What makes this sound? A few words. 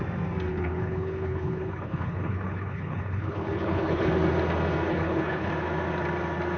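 tractor engine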